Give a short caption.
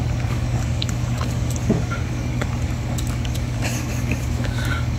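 A dog licking and chewing pieces of desalted gompi kelp from a hand, heard as faint, scattered wet mouth clicks and smacks over a steady low hum.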